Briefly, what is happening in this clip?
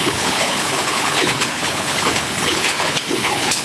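Bag-in-box wine packing line running.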